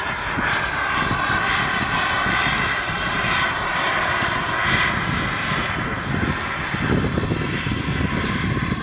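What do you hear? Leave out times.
JetCat Titan model gas-turbine engine of a radio-controlled F-22 Raptor jet, whining at high power as the jet takes off and flies over the field.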